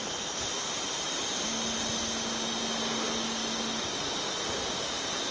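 Steady high-pitched chorus of insects in the bush, an even shrill drone with a faint pulsing shimmer above it. Near the end, wind starts bumping the microphone.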